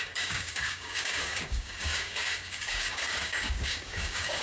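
Scraps of paper rustling and crackling in short, irregular bursts as they are grabbed off the floor and gathered into a wicker basket, with a few dull low thumps of movement on the carpet.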